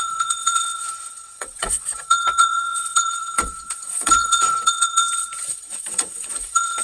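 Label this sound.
whistle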